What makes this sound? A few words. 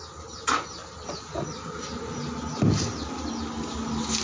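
handling noise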